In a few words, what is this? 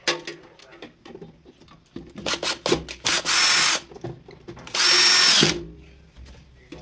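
cordless drill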